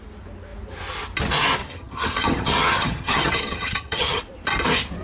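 Cat hissing and spitting in about six short, sharp bursts, the loudest near the end: a defensive threat from a cornered cat.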